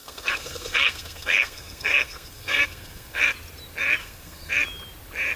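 Mallard quacking in a steady series, about nine quacks a little over half a second apart.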